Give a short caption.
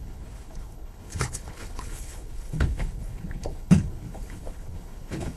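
Small open boat drifting at sea: a steady low rumble of water and wind, broken by a few sharp knocks and clicks as the rod and reel are handled.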